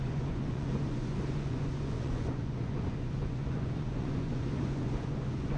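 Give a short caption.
A boat's outboard motor running steadily with a low, even hum, under loud wind on the microphone and water rushing past the hull.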